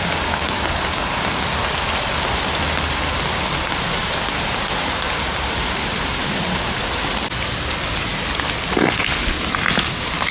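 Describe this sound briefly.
Steady rain falling on the woodland and on an umbrella overhead, with scattered louder drops.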